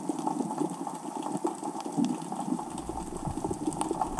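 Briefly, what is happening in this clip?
Small rocks rolling and clattering across the sea floor in the current and tide, heard underwater as a dense, steady crackle of tiny clicks.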